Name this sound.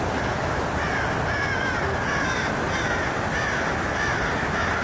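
birds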